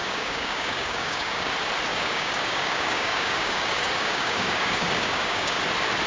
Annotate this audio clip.
Soundscapes > Nature
Rain at Lake at Night - Easing Off
Lake, Easing, Off, Rain, Night